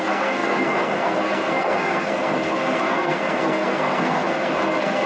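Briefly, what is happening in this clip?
Gorenje WaveActive washing machine drum tumbling a wet load in the C09 service-test step: a steady motor whine as the drum turns.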